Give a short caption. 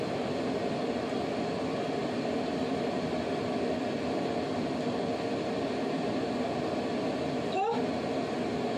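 Steady hum of a room ventilation fan.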